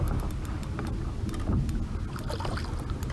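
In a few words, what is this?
fish splash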